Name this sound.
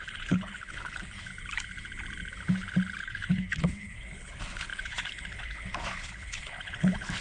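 frogs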